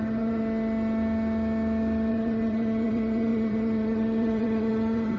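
Hydraulic power unit of an aluminum scrap metal baler running: electric motor and pump giving a steady pitched hum.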